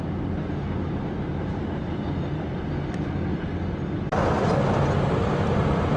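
Caterpillar 950H wheel loader's diesel engine running as it dumps a raised bucket of dirt and rock. About four seconds in, the sound cuts abruptly to a louder, harsher din of construction-site machinery.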